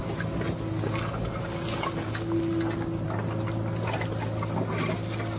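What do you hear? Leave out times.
JCB 3DX backhoe loader's diesel engine running steadily under working load.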